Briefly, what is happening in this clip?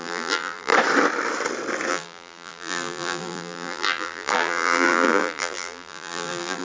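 Skateboard wheels rolling on concrete, broken by loud sharp cracks of the tail popping and the deck slapping down on landing, over a run of repeated ollie attempts.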